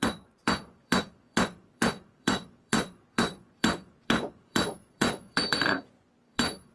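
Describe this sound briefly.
Hand hammer striking a red-hot steel bar on an anvil, drawing out a gradual taper.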